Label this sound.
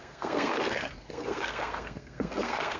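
waves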